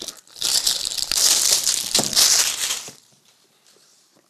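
Plastic shrink-wrap crinkling and tearing as it is pulled off a cardboard trading-card box, in a few rustling bursts with one sharp crackle about a second in. The sound stops after about three seconds.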